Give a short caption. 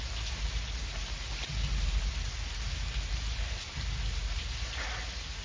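Heavy rain falling steadily, with a deep low rumble underneath.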